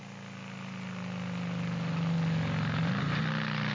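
An engine running, growing steadily louder, with its pitch stepping up a little about three seconds in.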